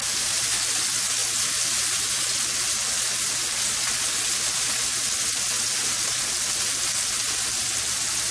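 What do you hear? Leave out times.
Spiced shrimp pan-frying in a nonstick skillet, a steady sizzling hiss.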